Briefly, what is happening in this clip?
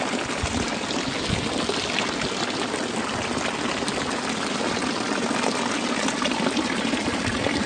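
Stone fountain's thin water jets splashing steadily into its pool.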